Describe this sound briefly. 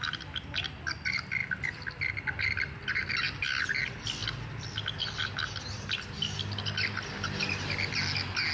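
Edible-nest swiftlets twittering: a dense, continuous run of quick high chirps and trills, from the swiftlets circling a swiftlet house and the lure call it plays through its rooftop speaker.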